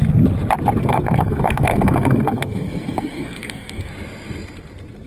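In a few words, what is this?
scuba regulator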